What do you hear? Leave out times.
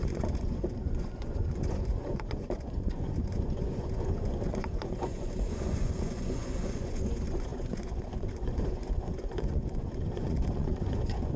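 A cyclocross bike ridden hard over grass: the tyres rumble on rough ground and the drivetrain and frame rattle and click, under wind noise on a microphone mounted on the bike.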